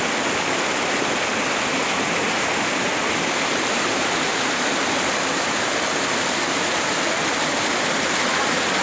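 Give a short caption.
Stream water rushing and churning over rocks in a small cascade, a loud, steady rush with no breaks.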